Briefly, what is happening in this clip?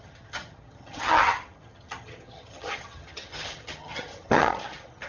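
Irregular scraping and knocking from hand work on a brick wall and steel lintel.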